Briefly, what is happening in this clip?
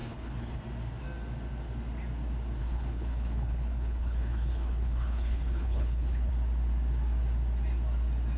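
JR West 223 series electric train running on the line: a steady low rumble of wheels on rail with a few sharp clicks from the track.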